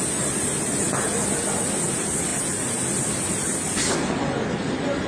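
Steady factory-floor background noise: a continuous hiss with machine hum and faint distant voices. The high hiss cuts off suddenly about four seconds in.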